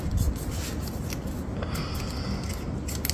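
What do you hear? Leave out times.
Paper being folded and creased by hand: irregular crisp rustles and crinkles.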